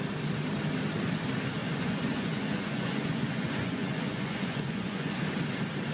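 Audi RS4's engine at full throttle heard from inside the cabin, revving hard in fourth gear and shifting up once near the end, with heavy wind and road noise at over 100 mph.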